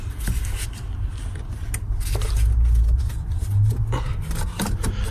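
Rubber turbo pipe on a Renault 1.5 dCi engine being pulled and twisted by hand to work it free: scattered clicks and scrapes over a low rumble.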